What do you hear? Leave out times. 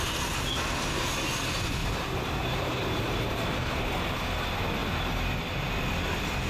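Belt-driven wood-turning lathes running with a steady rumble and rattle as a turning tool cuts into a spinning wooden charpai leg. A few sharp clicks stand out.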